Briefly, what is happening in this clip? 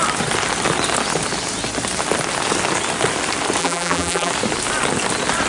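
Steady rain falling and pattering on stone paving and gravel: an even hiss of many fine drops that doesn't let up.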